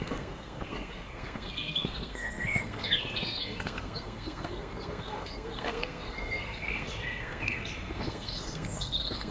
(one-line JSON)
{"title": "Kopperpahler Allee, Kronshagen, Deutschland - Binaural evening walk", "date": "2021-05-23 19:24:00", "description": "Evening walk, mostly quiet neighborhood, some traffic noise on the street, a train passing by, lots of birds, some other pedestrians and bicycles, unavoidable steps and breathing. Sony PCM-A10 recorder, Soundman OKM II Klassik mics with furry earmuffs as wind protection.", "latitude": "54.34", "longitude": "10.09", "altitude": "19", "timezone": "Europe/Berlin"}